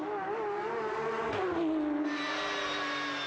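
Porsche 911 GT3 Cup race car's flat-six engine at racing revs through a corner. Its note wavers up and down, then drops sharply about one and a half seconds in and runs on at a steady pitch.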